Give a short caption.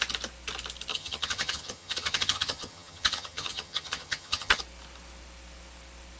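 Typing on a computer keyboard in irregular flurries of quick keystrokes.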